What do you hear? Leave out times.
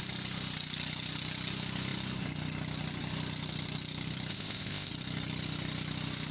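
Engine-driven rice thresher running steadily under load as bundles of rice stalks are fed into its spinning drum: a constant engine drone with a steady high hiss.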